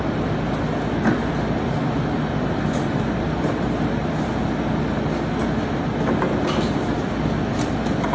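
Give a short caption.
Steady low hum of workshop room noise.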